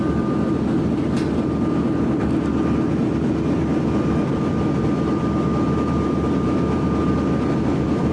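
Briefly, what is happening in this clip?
Loud, steady drone of an LNG carrier's engine room with its dual-fuel diesel-electric propulsion machinery running, a steady high whine running through it.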